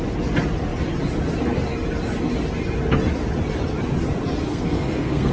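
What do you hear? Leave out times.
New York City subway car running along the track, heard from inside the car.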